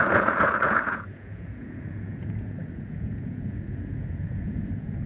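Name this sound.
toy cars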